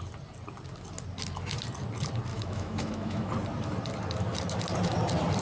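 Close-up chewing and mouth clicks of a person eating boiled unripe banana. In the second half a steady low hum grows louder beneath it.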